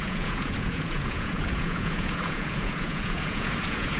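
Steady wash of water lapping and splashing against a sailboat's hull.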